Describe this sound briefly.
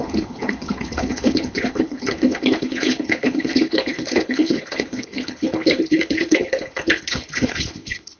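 Liquid soap poured from a plastic bottle onto car sponges sitting in water in a plastic tub, splashing and running steadily.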